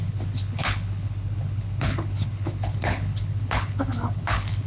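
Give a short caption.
Hens pecking corn off a hard wood-effect kitchen floor.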